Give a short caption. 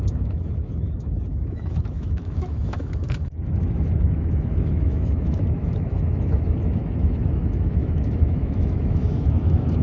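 A car driving along a paved road, heard from inside the car.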